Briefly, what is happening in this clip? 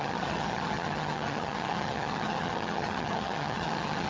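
Mountain stream running over bedrock slabs: a steady, even rush of water that does not change.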